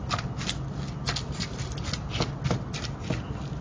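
Spatula stirring a thick oat, pumpkin and peanut butter dough in a ceramic bowl: a quick, uneven run of short scrapes, about three a second.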